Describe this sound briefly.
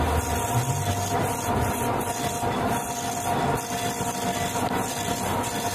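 Metal lathe taking a rough cut on a bronze bushing: the machine running steadily under a continuous cutting hiss as the tool shears bronze chips.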